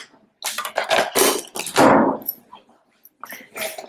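A quick run of sharp knocks and clatters, the loudest about one and a half seconds in, and one at about two seconds that rings on for half a second; a few fainter knocks near the end.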